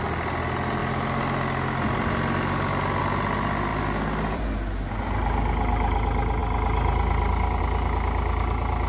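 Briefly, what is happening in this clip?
Farm tractor's diesel engine running steadily.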